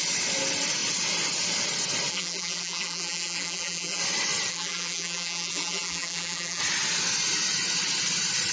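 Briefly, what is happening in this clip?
CNC plasma torch cutting through channel steel: the plasma arc and its air jet give a steady, loud hiss.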